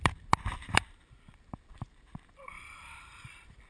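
Several sharp knocks in the first second, then fainter taps, from handling close to the microphone on concrete. About two and a half seconds in, a soft, breathy hiss lasts about a second.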